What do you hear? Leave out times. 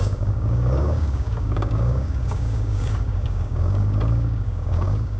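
Birkin Seven open sports car's engine running at low speed while the car moves slowly, a heavy low rumble picked up by the car-mounted camera.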